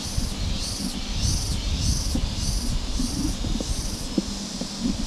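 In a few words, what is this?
insect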